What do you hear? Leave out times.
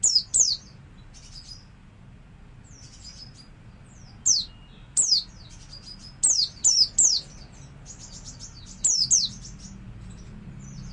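White-eye (pleci) singing in the ngalas style.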